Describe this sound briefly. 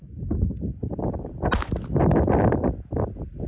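.22 gunshots.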